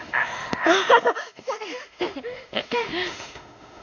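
A sharp knock at the start, then laughter: a string of short giggles, each rising and falling in pitch.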